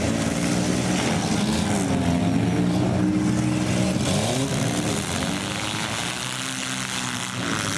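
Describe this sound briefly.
Several small demolition-derby cars' engines revving up and down at once as they drive and ram around a dirt arena.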